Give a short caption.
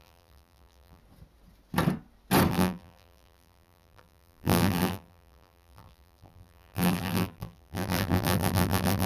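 Hand saw cutting into the leg of a small plastic Breyer Stablemate model horse. A few separate strokes come first.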